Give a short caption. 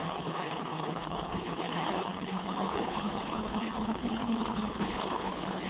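Steady FM static hiss from a Sangean portable receiver's speaker as a weak, distant station on 97.9 MHz fades into noise, with only a faint trace of programme audio underneath.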